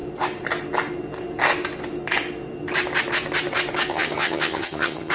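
A small hand pump-spray bottle spritzing onto bagels: a quick run of short hisses, about five a second for two seconds in the second half, after a few scattered handling clicks.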